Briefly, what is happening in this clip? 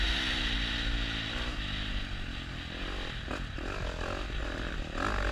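KTM motocross bike's engine being ridden hard, its pitch rising and falling again and again as the throttle opens and closes, with wind buffeting the microphone.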